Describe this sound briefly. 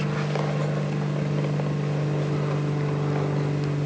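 Steady low mechanical hum.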